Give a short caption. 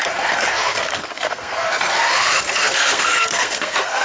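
Nikko RC toy tip truck driving.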